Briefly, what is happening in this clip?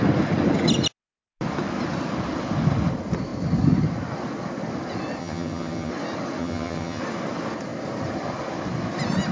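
Wind on the microphone over outdoor ambience.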